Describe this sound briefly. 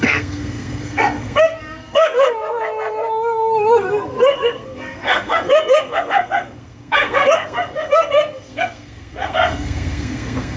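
Hungry puppies whimpering and yelping in many short, high-pitched cries.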